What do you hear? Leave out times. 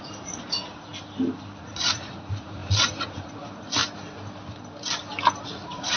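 Metal scissors snipping through a bunch of fresh coriander stems.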